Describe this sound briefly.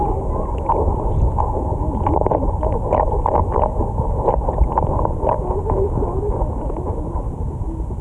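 Muffled underwater sound of shallow surf water moving over a sandy bottom, heard from a submerged camera.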